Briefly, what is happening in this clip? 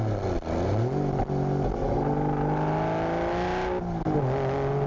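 Porsche Boxster engine through a tuned exhaust: a low steady rumble.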